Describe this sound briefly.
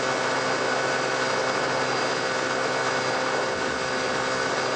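The Rotax 532 two-stroke twin of an AC-4 gyrocopter running steadily while the craft taxis along the runway.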